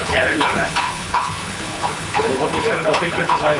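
Metal spatula clanking and scraping on a hot flat griddle, striking about twice a second, as a mushroom and vegetable filling is stir-fried over a steady sizzle.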